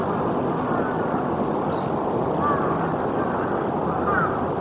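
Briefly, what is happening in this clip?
Birds calling.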